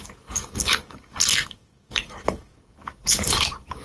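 Close-miked chewing and biting of a mouthful of instant noodles, in irregular bursts with short pauses. The busiest, loudest run of chews comes near the end.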